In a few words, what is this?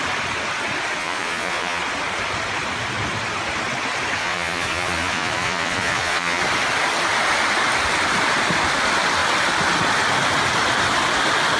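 stream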